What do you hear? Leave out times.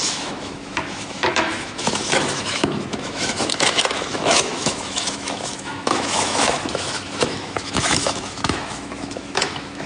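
Hand-crafting noises from materials being worked by hand.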